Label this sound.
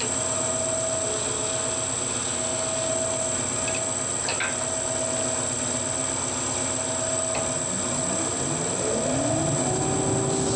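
wood lathe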